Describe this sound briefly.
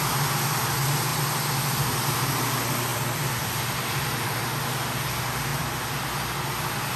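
Rotary floor machine running steadily as its brush scrubs shampoo into a wet rug: a constant motor hum under the hiss of the brush on the foaming pile.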